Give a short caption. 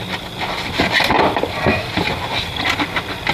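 Cardboard box being opened by hand: the flaps scrape and rustle.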